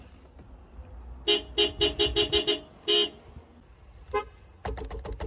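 Subaru car horn tapped in quick short toots: a rapid run of about six toots, one more just after, then a faint toot and a fast flurry of shorter beeps near the end.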